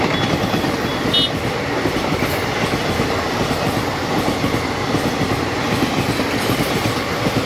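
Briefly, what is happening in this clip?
Indian Railways WAP4 electric locomotive passing at speed.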